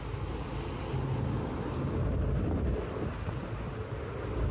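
Wind buffeting the microphone over the rush of the boat's wake and the low drone of outboard motors running at trolling speed.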